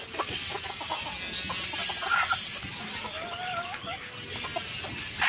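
A flock of free-range chickens clucking and calling softly as they forage, with many short calls and small ticks. A short, loud, harsh sound comes just before the end.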